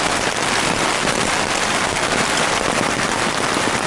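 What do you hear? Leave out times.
Rain pattering on the nylon fabric of an MSR tent, heard from inside the tent: a dense, steady patter of drops.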